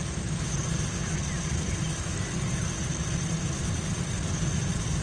inside the park, various watering installations nearby, some of them sort of disfunctional, but running...
(Sony PCM D50 internal mics)